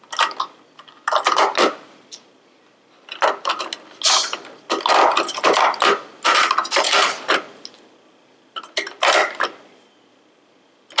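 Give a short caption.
AA batteries being pushed one by one into the spring-contact battery compartment of a plastic trail camera.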